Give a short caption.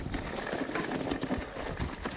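Electric mountain bike ridden over a rough trail: tyres running over rock and gravel and the bike rattling over the bumps, a constant dense clatter of small knocks.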